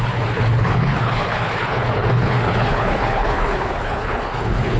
Under the motorway, Hamm, Germany - Freeway Drums...
… a bridge under the A1 motorway over the “Datteln-Hamm-Kanal”. I’ve often stopped over just for listening… and made dozens of recordings here; some of the recordings were woven together as the “bass-line” and eighth monologic “narrator” in the radio piece FREEWAY MAINSTREAM broadcast by Studio Acoustic Arts WDR3 in 2012.
9 July 2011, ~14:00